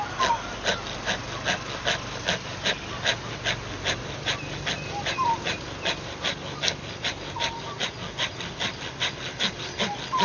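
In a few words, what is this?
hand saw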